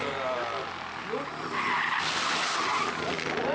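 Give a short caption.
Rally cars at full throttle on a tarmac special stage, engines revving up and dropping back with each gear change.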